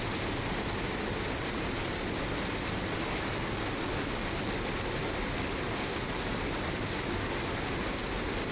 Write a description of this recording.
France, Auvergne, WWTP, waterfall, night, insects, binaural